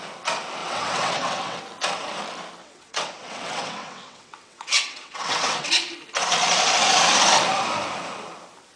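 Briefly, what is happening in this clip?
Small electric motor and plastic gearbox of a toy radio-controlled truck whirring in bursts as it drives on and off, with sharp clicks between the runs.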